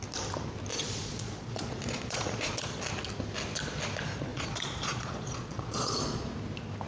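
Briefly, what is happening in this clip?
Chewing a mouthful of buttered gobi (cauliflower) paratha, with sharp mouth clicks at irregular intervals.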